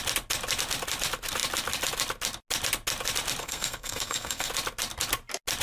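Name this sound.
typewriter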